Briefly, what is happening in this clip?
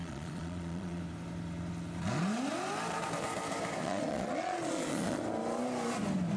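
Ultra4 rock-racing buggy's engine idling steadily.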